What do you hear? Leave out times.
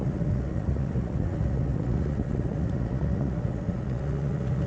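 Ford 6.0 Powerstroke V8 turbo-diesel pickup cruising at about 2000 rpm, heard from inside the cab: a steady engine and road drone with a strong low hum.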